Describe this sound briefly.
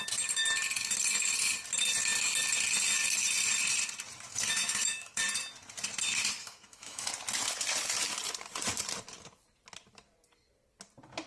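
Dry short tube pasta poured from a crumpled bag into a ceramic bowl.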